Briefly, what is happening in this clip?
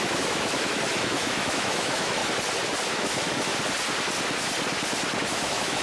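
Sustained rapid gunfire from automatic weapons: a dense, unbroken crackle of many overlapping shots.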